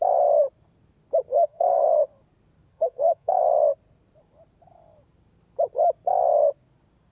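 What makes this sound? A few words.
dove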